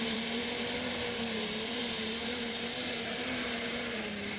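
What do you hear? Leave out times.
Smoke-belching diesel pulling tractor, a John Deere, running flat out under load on a pull.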